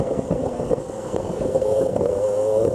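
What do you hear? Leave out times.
Rotax Senior Max 125 cc single-cylinder two-stroke kart engine under racing load, heard close up from on board.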